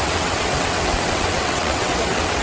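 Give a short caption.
A steady, even rushing noise, like falling water.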